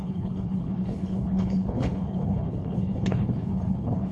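Tram running along its tracks, heard from inside the car: a steady rumble with a low hum, and a few sharp clicks.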